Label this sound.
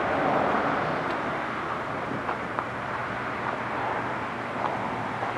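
ambient noise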